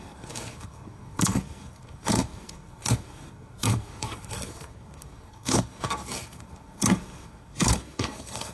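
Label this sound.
slime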